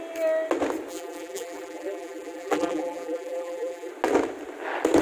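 Fireworks shells bursting in five sharp bangs, each trailing off briefly, the last three within about a second.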